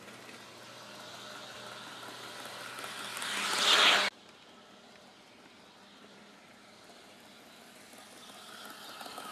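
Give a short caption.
Model train locomotives running on track, the whir of motor and wheels growing louder as a train closes on the lens.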